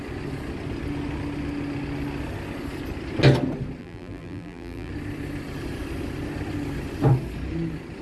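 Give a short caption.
Caterpillar 430F backhoe loader's diesel engine running under hydraulic load while the backhoe boom, bucket and hydraulic thumb are worked. Its pitch steps up and down with the load.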